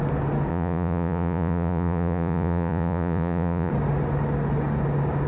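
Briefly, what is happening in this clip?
Airbus A320 jet engine droning steadily in flight, heard inside the cabin over the wing.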